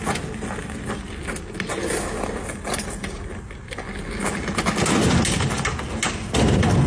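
Wheelbarrow being pushed over a gravel drive: scattered rattles, knocks and crunching, louder about five seconds in and again near the end as it comes closer.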